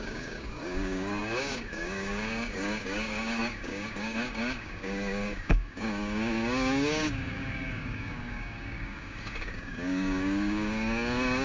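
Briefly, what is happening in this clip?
Dirt bike engine revving up and easing off again and again as it is ridden, its pitch climbing through each acceleration.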